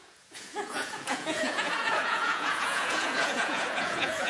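Audience laughing, the laughter swelling about half a second in and carrying on as a continuous wash of many voices.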